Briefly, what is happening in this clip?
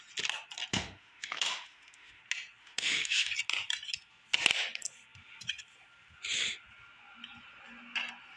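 Plastic DVD case being handled and opened, with the disc pried off its centre hub.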